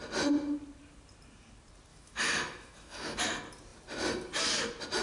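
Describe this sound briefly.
A person breathing hard in short, ragged breaths and gasps, about eight in all.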